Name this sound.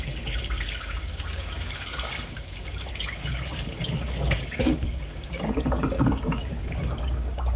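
draining liquid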